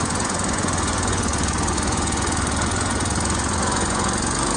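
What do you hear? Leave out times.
Small Predator gas engine driving the boat's long-shaft motor, running steadily under way.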